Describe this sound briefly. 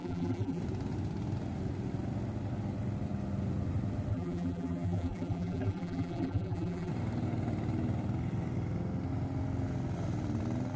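Walk-behind rotary lawn mower's small engine running continuously while pushed through long, dense grass, its pitch wavering up and down as it cuts.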